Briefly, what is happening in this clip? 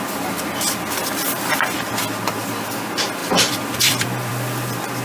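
Pages of a paperback picture book being turned and handled: a few short paper rustles and light clicks.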